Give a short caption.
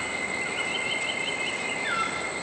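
Rainforest ambience: a steady high-pitched insect drone over a constant rushing hiss.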